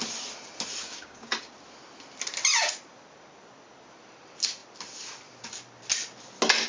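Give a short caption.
Tape being pulled off a handheld tape dispenser and laid along a foam wing panel, in short ripping bursts.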